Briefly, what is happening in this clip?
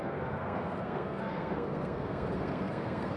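Airbus A340-300's four CFM56 turbofans at takeoff thrust as the airliner rotates and lifts off: a loud, steady jet engine noise, heaviest in the low range.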